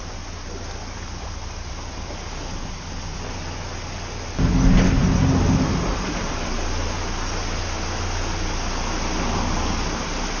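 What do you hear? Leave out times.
Water rushing and splashing through a canal lock's gate paddles, a steady churning roar of falling water with a low steady hum underneath.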